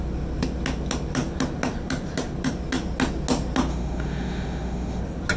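A quick, even run of about a dozen sharp clicks or taps, roughly four a second, starting just under half a second in and stopping about three and a half seconds in.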